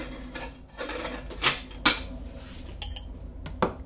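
Spoon scraping and clinking against a grinder jar and bowl as freshly ground chutney is scooped out, with a few sharp clinks.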